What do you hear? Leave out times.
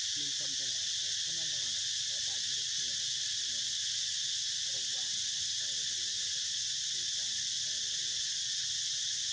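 Steady, unbroken high-pitched insect chorus droning at an even level throughout, with faint distant voices underneath.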